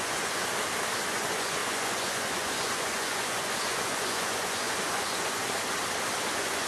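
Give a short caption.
Small waterfall on a rocky mountain stream, with water pouring over boulder ledges into a shallow pool in a steady, unbroken rush and splash.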